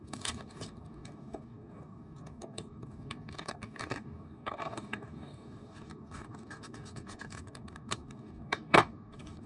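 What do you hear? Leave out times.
Paper stickers and paper pieces being handled and pressed onto a paper collage sheet: scattered small scratches, rustles and taps over a steady low hum.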